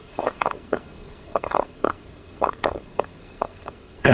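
A person gulping water from a glass jar, a run of about eight swallows roughly half a second apart, then a loud breath out near the end as the jar comes away from the mouth.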